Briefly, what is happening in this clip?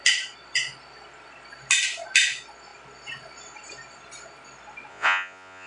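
Metal spoon and fork clinking and scraping against a ceramic plate, with plates knocking on the table: about seven sharp clinks spread through, over the faint steady hum of an air conditioner.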